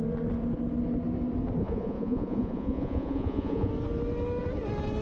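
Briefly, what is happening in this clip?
Sport motorcycle engine running at highway speed, its revs climbing and dropping back several times at gear changes, over steady road and wind noise.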